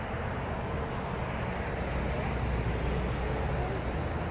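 Road traffic: cars driving past on the road below, a steady noise with a deep rumble underneath.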